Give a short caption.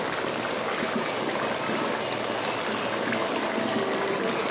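Pastry-wrapped chicken box patties sizzling in hot oil in a frying pan: a steady, fine crackling hiss of deep-frying.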